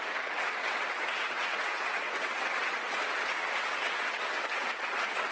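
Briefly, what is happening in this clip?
Large seated audience applauding steadily with sustained hand clapping.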